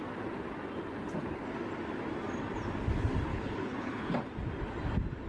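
Steady low rumbling background noise, with two sharp knocks in the second half.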